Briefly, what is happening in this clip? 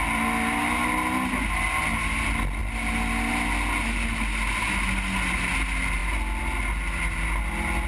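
Engine of an open-cockpit race car heard from onboard at racing speed. Its pitch climbs again and again under acceleration and drops back at each shift or lift, over a steady low rumble of wind and road.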